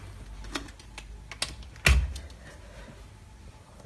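Light clicks and taps, a handful spread out, with one louder knock and a low thud about two seconds in: LED tester probes and leads being handled against the LED strips and metal back panel of an opened LED TV.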